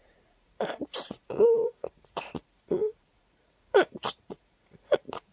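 A person sneezing softly several times in quick succession, with breathy gasps and a short held 'ah' between sneezes, the loudest about one and a half and three and a half seconds in. The sneezing is set off by dust.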